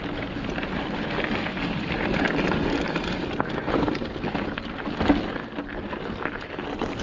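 Mountain bike rolling down a rough dirt trail: tyres crunching over loose dirt and stones, with scattered clicks and knocks from the bike bouncing, the loudest knock about five seconds in.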